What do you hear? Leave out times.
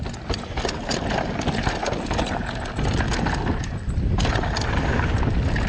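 Mountain bike rolling down a loose, rocky dirt trail: tyres crunching over gravel with many sharp clicks and rattles from stones and the bike, and wind rumbling on the microphone.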